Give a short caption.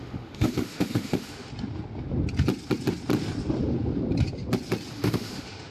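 Daytime fireworks display.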